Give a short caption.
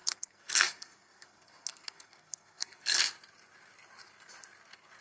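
Glass marbles running through a plastic marble-run track: a faint steady rolling as they circle the funnels, broken by sharp clacks and clatters as they drop through the tubes and strike the plastic.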